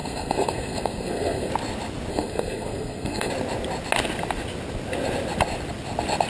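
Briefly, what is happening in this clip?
A hiker's footsteps on a dry dirt trail, a faint steady crunching, with four sharp clicks spread through it.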